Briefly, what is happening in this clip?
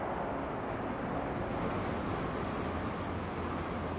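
Steady outdoor rumble of engines.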